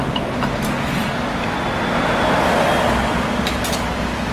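Granite pestle pressing and pounding a wet chili, garlic and lime-juice paste in a granite mortar: soft squelching with a few light stone knocks, over a steady background hum.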